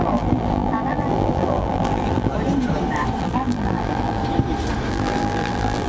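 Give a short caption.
Yamanote Line electric commuter train heard from inside the car as it pulls out of the station.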